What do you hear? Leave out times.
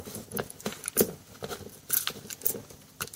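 A Shiba Inu gnawing on a hard chew stick: faint, irregular crunching bites and chewing.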